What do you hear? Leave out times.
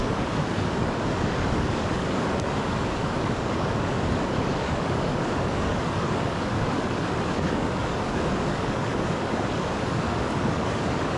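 River rapids rushing over rocks: a steady, loud wash of white water.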